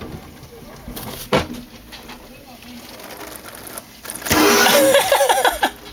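Water from a garden hose spraying against a window and into a window well, with a single knock about a second in. Near the end a loud voice rises over a burst of rushing spray.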